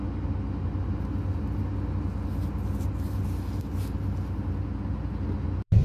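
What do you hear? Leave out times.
John Deere combine harvesting soybeans, heard from inside the cab as a loud, low, steady rumble of engine and threshing.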